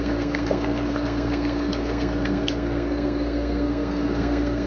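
Spatula stirring a powdered-sugar glaze in a plastic measuring cup: faint, scattered light ticks and taps against the cup, with a sharper click about two and a half seconds in. A steady low hum runs underneath.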